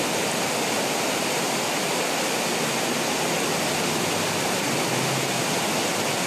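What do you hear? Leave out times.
Steady outdoor background hiss with no distinct source.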